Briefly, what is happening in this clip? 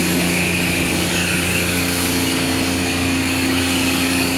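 High-pressure car wash spray gun spraying water, over the steady low hum of the bay's pressure pump.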